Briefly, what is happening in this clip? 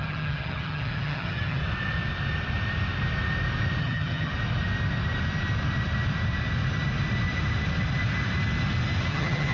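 Boeing 747 jet engines running, a deep rumble under a steady high-pitched fan whine.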